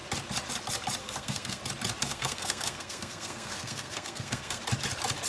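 Wire whisk beating powdered gumbo base into water in a small stainless steel pot: fast, even strokes, several a second, the wires clicking against the metal sides.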